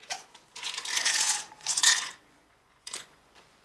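A small medicine package being opened and handled by hand: a few short bursts of crinkling and clicking, the longest lasting about a second, starting just under a second in.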